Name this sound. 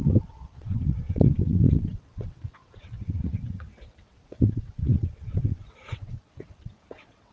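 handling noise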